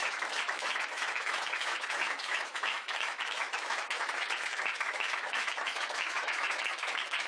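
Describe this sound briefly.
Applause from a small crowd of people clapping their hands, dense and steady throughout.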